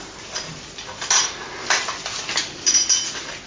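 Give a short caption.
Gimbal quick-release plate and thumbscrew being handled and fitted to a camera: faint, irregular small clicks and taps of metal and plastic parts, some with a short metallic ring.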